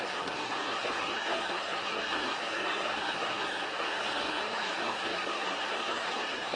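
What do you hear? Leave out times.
Small flat-die animal feed pellet mill running under load, its electric motor and gearbox turning the die and rollers as feed is pressed into pellets. It is a loud, steady, even mechanical running with a mix of humming tones.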